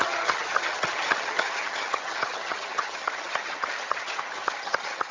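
Large audience applauding: a dense clatter of clapping, with sharp, evenly spaced claps about four times a second standing out from it.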